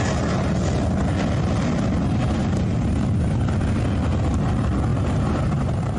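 Air India Express Boeing 737's twin jet engines at takeoff power as it climbs out, a loud steady rumble whose high hiss thins out as it goes.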